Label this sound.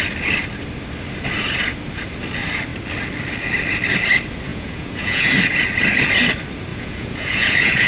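winch motor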